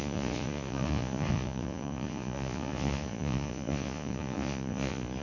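Yevpatoria city tram running along street track, heard from inside the car: a steady rumble of wheels on rails, with repeated clicks and clanks and a thin high whine.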